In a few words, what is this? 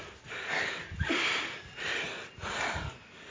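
breathing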